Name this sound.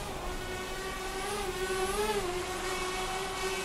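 drone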